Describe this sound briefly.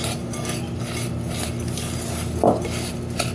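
Wooden spatula stirring Oreo biscuit crumbs moistened with melted ghee in a glass bowl.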